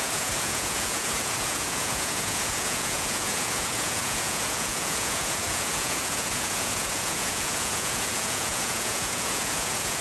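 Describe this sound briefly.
Amicalola Creek's white water rushing down rocky cascades: a steady, unbroken rush of falling water.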